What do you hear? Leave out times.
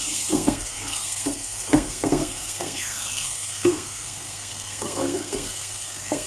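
Thick tomato and onion chutney sizzling in a pan while a spatula stirs it, with repeated short scraping strokes against the pan at irregular intervals over a steady faint sizzle.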